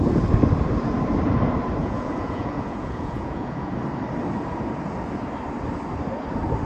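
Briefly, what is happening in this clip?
The GE90 turbofans of a Boeing 777 on its landing rollout.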